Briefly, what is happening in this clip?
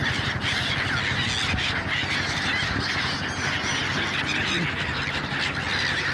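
A large flock of migratory birds calling continuously, with many cries overlapping into a steady din.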